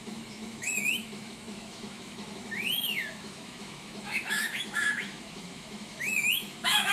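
Pet rainbow lorikeet calling: three short whistles that rise or arch in pitch, and two bouts of harsh chattering calls, the second and loudest near the end.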